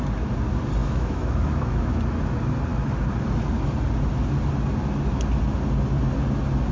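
Steady low mechanical hum with faint constant tones, heard from inside a car's cabin.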